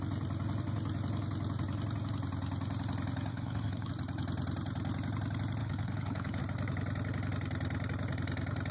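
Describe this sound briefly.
The 88-cubic-inch fuel-injected Twin Cam V-twin of a 2001 Harley-Davidson Softail Night Train idles steadily as it warms up from a cold start.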